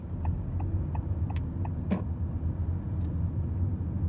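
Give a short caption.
Car interior.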